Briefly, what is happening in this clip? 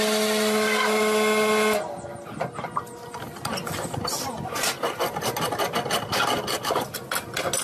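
A drill press runs with a steady motor hum while a hole saw cuts into pine.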